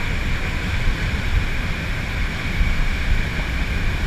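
Whitewater rapids rushing through a rock canyon, a steady hiss of water over a low, churning rumble.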